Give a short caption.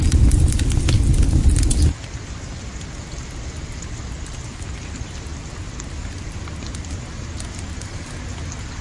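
Wood fire crackling hard under a grill, with a low rumble beneath the sharp snaps.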